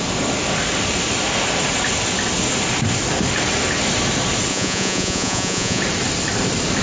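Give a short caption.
Airbrush spraying paint: a steady, even hiss of air through the nozzle.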